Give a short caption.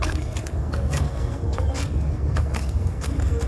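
Footsteps on a path of dry leaves and pitted stone, sharp irregular crackles as the leaves are trodden, over a steady low rumble on the microphone.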